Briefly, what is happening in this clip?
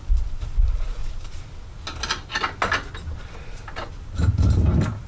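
Hand ratchet wrench clicking in a quick, even run as a suspension bolt is loosened to drop the spindle.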